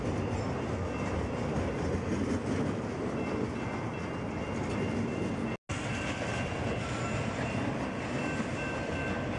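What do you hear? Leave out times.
CN double-stack intermodal freight train's container well cars rolling past close by, a steady loud rumble of wheels on rail with clickety-clack, with faint high-pitched tones now and then.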